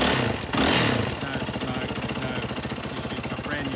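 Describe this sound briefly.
Yamaha WR450F single-cylinder four-stroke engine idling steadily.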